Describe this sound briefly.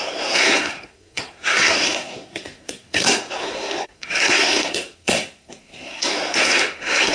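Fingerboard ridden on a tabletop.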